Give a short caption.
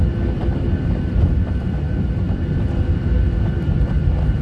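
Jet airliner taxiing, heard from inside the cabin: a steady low rumble of engines and rolling wheels, with a few faint steady tones from the engines above it.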